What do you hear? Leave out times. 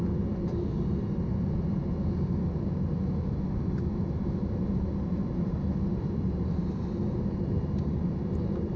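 Cabin noise of a Boeing 737-800 taxiing: its CFM56-7B engines hold low taxi power as a steady hum over a low rumble.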